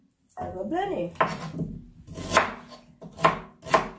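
Kitchen knife chopping fresh ginger root on a cutting board: a few sharp strikes about a second apart.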